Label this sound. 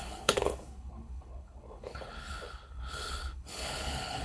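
breathing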